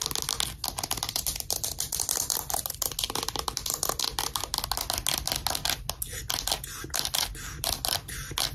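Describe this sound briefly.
Fast fingernail tapping and scratching on hard plastic bottles. It is a dense, irregular clatter of clicks.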